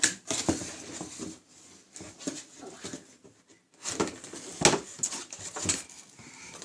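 Cardboard toy box with a plastic window being handled and opened: irregular knocks, scrapes and crinkling of the cardboard and plastic packaging.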